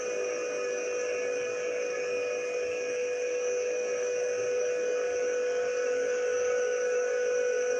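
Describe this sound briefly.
Sustained ambient drone in a post-rock track.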